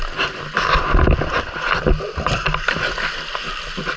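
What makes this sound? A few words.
waves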